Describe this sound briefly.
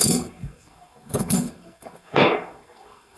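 Small metallic clicks and taps as tweezers pick up and set tiny hex-socket screws into a karambit's handle scales, the screws clinking against the tweezers and the handle about a dozen times at uneven intervals.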